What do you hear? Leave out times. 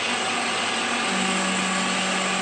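CNC milling machine's end mill cutting a pocket in a cast iron block.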